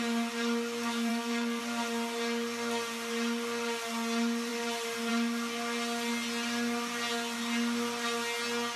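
Small hand-held electric sander running against a canvas painted in oil paint and gesso: a steady, even-pitched motor buzz that holds throughout.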